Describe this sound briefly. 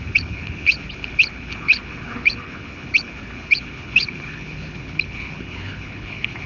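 Newly hatching chick peeping from inside its pipped egg.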